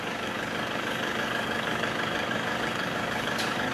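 Steady engine-like running sound, like a motor idling, even in level throughout, with a faint short click about three and a half seconds in.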